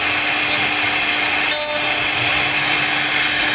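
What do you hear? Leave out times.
CNC router spindle carving a relief pattern into a wooden panel, the bit cutting steadily: a constant whine over the hiss of wood being cut.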